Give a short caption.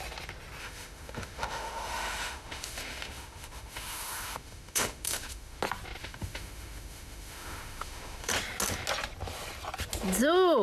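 Paper and card being handled and pressed flat by hand on a tabletop while album pages are glued: faint rustling and scattered taps.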